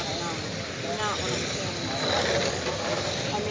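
Electric radio-controlled race cars running laps on an oval track, mixed with indistinct voices talking.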